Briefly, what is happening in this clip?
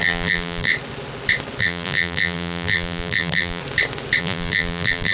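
Keyboard clicks from an Apple iOS device's on-screen keyboard as an email address is typed.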